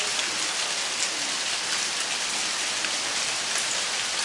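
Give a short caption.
Steady rain falling.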